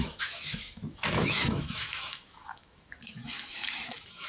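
Rustling and rubbing of clothing and hands against the camera's microphone as it is handled and moved, with a few sharp clicks a little over three seconds in.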